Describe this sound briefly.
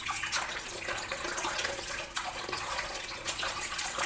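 Water from a tap running into a plastic bowl while hands rub and slosh salted squid in it, with many small splashes: the squid is being rinsed to wash out the salt.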